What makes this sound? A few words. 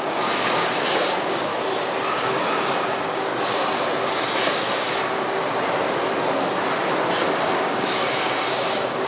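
factory machinery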